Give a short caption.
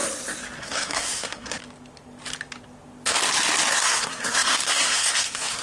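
Brown paper takeaway bag crinkling and rustling as it is handled and opened.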